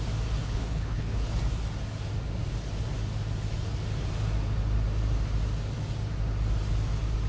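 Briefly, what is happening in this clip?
Steady low rumble inside a moving vehicle's cabin on a wet highway: engine and road noise with a hiss of tyres on the wet surface.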